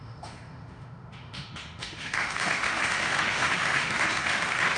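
Audience applause: a few scattered claps, then steady clapping that breaks out about two seconds in.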